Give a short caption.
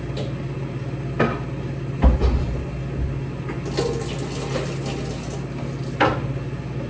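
Kitchen clatter: things knocked and set down on a counter over a steady low appliance hum, with two spells of hiss like a tap running.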